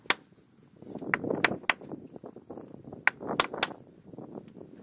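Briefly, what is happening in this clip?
A hammer tapping a block of wood held against a plug, driving it into the camshaft bore of a tractor engine: sharp knocks in short groups of two or three, repeated many times.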